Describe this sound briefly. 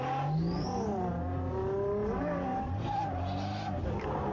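Toyota Chaser JZX100's turbocharged JZ inline-six revving hard as the car launches and accelerates.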